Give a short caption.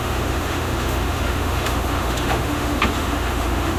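Hand net working through aquarium water, with scattered splashes and knocks of the net and bowl as fish are caught, over a steady low machine hum from the fish-room equipment.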